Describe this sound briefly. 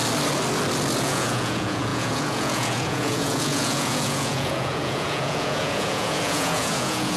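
Several winged sprint cars' V8 racing engines running hard on a paved oval. Their engine notes fall in pitch again and again as the cars sweep past and through the turns.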